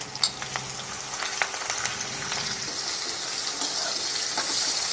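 Freshly added sliced onions sizzling in hot oil with whole spices in a metal kadhai, being fried towards golden. A metal spoon stirs them with scattered clicks and scrapes against the pan, and the sizzle grows steadily louder.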